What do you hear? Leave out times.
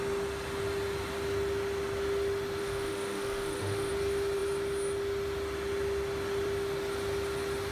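SGMNC automatic loading/unloading CNC router running.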